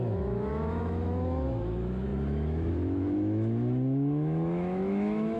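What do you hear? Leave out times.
Sport motorcycle engine accelerating hard through the gears.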